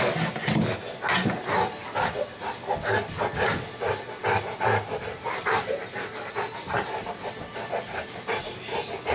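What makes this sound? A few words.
dog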